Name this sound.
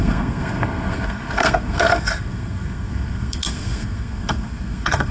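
screwdriver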